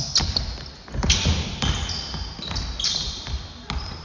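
Basketball dribbled on a wooden gym floor in irregular thuds, with short high-pitched squeaks from players' sneakers as they cut and defend.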